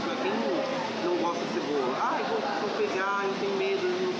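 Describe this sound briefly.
Indistinct voices talking over a steady background noise.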